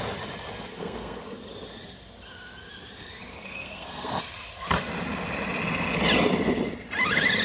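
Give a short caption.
Arrma Granite 4x4 BLX radio-controlled monster truck running on a 3S battery: its brushless motor whines in steep rising glides as it accelerates, in repeated bursts of throttle with easing-off between.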